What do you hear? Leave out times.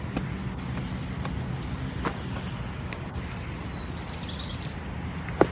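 Spade cutting into lawn turf and lifting sods.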